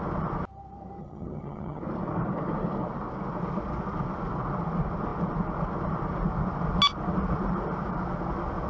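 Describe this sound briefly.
Steady car noise.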